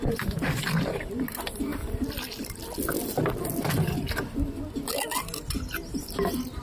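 Potatoes being handled and rinsed in metal bowls: irregular knocks, clinks and rustles, with water trickling near the end.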